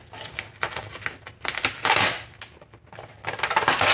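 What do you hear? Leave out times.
Packaging being unwrapped and crinkled by hand, in a series of rustling bursts.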